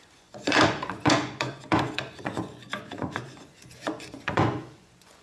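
A plywood reference piece being handled and set into a wooden miter-gauge fixture on a table saw: a string of sharp wooden knocks and rubs, the loudest about half a second in. The saw is not running.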